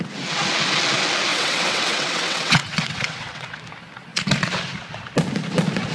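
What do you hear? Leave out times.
Aerial firework shells bursting close overhead.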